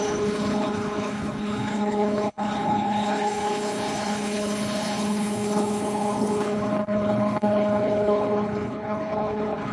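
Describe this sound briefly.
The crane machinery of a giant grab dredger runs with a steady whine of several held tones while the grab bucket is held aloft and turned.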